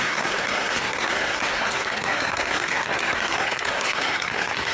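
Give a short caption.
A large theatre audience applauding a ballet curtain call: dense, steady clapping that does not let up.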